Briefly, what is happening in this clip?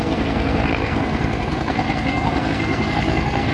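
Bell UH-1 'Huey'-type helicopter hovering low, its two-bladed main rotor and turbine engine running steadily at an even level.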